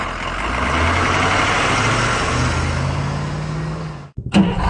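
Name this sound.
engine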